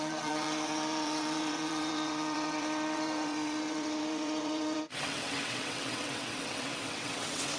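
CNC router spindle milling aluminum extrusion: a steady, high machining whine made of several even tones. About four and a half seconds in it switches abruptly to the noisier, hissing run of a 5-axis router spindle cutting fiberglass composite (FRP).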